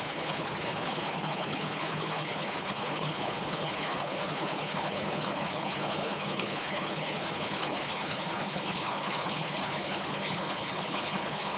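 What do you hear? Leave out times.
A 1942 Giddings & Lewis Model 25 horizontal boring machine running with a steady hum and a few light clicks.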